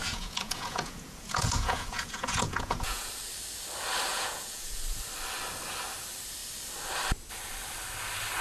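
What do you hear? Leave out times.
Masking tape and kraft paper being pressed, torn and smoothed onto a small model car body: a busy run of crinkles, taps and tape rasps.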